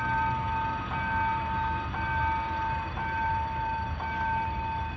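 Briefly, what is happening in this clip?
An EMD GR12 diesel locomotive approaching from the distance: its low engine rumble builds steadily.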